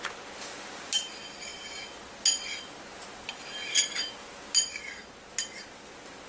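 Metal spoon clinking against the side of a ceramic bowl as it stirs and scoops, about five sharp ringing clinks spaced a second or so apart.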